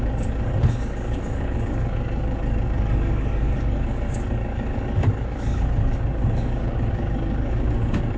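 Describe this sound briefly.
Tractor diesel engine running steadily.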